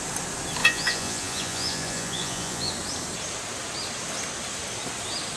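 A small bird chirping: a string of short, high, arched notes repeated from about half a second in, over a faint steady high-pitched tone and a low background hiss. A sharp click about half a second in comes from edamame pods being handled in a metal bowl.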